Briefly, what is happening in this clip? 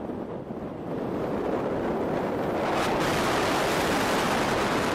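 Wind rushing over the microphone of a camera carried in paraglider flight.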